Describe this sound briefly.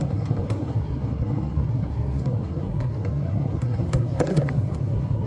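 A 2011 NABI 40-SFW transit bus with a Cummins ISL9 diesel engine and ZF Ecolife six-speed automatic transmission, running with a steady low rumble. Scattered sharp clicks and rattles come through over it.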